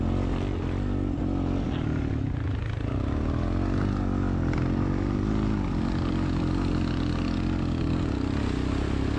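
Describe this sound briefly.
ATV engine running under the rider while driving through snow, its pitch rising and falling as the throttle opens and eases off.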